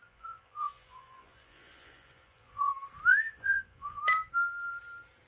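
A person whistling a tune in clear single notes: a short descending phrase, then after a pause a phrase with a quick upward slide and a long held note. A sharp click about four seconds in.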